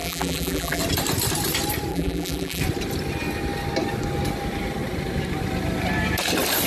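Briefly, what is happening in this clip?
A vehicle engine running with a steady low rumble.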